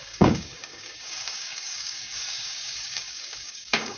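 Butter and vegetable oil sizzling in a hot non-stick frying pan, a steady hiss that sets in about a second in. A sharp knock comes about half a second in, and a smaller one near the end.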